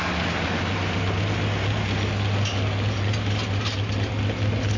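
Modified 4x4 pulling truck's engine idling steadily with a deep, even hum, staged on the sled before the pull.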